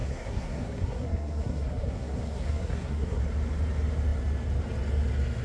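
Steady low rumble of engine and tyre noise heard inside a moving car's cabin.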